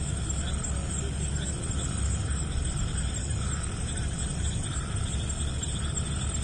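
Crickets trilling steadily at a high pitch, over a low, steady rumble.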